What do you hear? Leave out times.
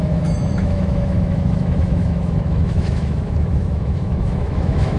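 Scania L94UB single-decker bus's nine-litre five-cylinder diesel and ZF automatic gearbox heard from inside the saloon while under way: a steady low engine rumble, with a faint whine that rises and falls a few times as the bus picks up speed and eases off.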